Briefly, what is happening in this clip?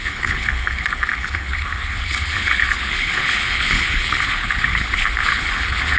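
Skis scraping and carving on groomed, hard-packed snow during a downhill run, with wind rumbling on the camera's microphone.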